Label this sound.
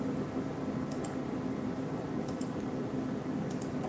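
computer mouse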